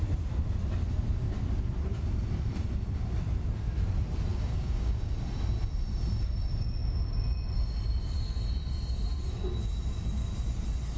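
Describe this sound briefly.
Freight train cars rolling past close by: a steady low rumble of steel wheels on rail.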